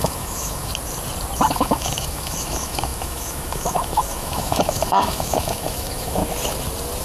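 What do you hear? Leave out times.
A flock of Muscovy ducks feeding at close quarters: scattered short, soft calls and pecking sounds.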